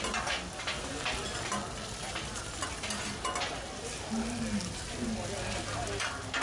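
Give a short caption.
Metal utensils clicking and scraping on a large flat pan, many quick clinks.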